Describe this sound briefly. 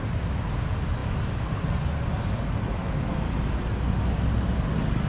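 Steady outdoor roadside ambience: a low rumble of passing traffic mixed with wind on the microphone, with no distinct single event.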